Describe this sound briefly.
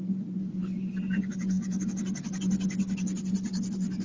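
Colored pencil shading on paper, faint.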